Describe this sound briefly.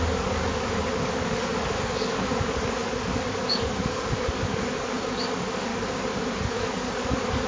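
Steady buzzing hum of a honeybee swarm entering a new hive box, the bees at the entrance fanning their wings to call the rest of the swarm in.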